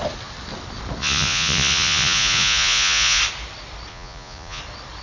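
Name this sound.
steam locomotive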